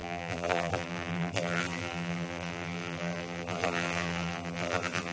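Metal spoon stirring a thick chicken karahi gravy in an aluminium pot, with intermittent scrapes and clinks against the pot's side and bottom, over a steady low hum.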